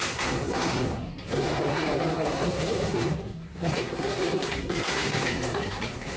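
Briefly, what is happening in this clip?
Steel engine hoist being pushed on its casters, clattering and scraping with metal rattling. The noise is continuous for over half the time.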